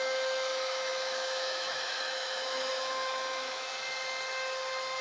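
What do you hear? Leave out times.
The spindle of an MK1325A CNC router is milling a wooden frame. It gives a steady high-pitched whine over the hiss of the bit cutting wood, and the loudness swells and eases a little as the cutter travels.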